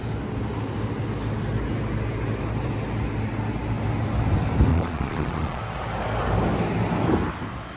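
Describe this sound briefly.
Outdoor central air-conditioner condensing units running in cooling mode: a steady low compressor hum under the rushing air of the condenser fan.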